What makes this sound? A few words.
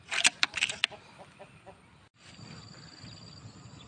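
air rifle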